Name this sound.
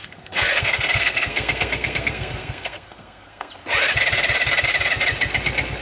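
scooter starter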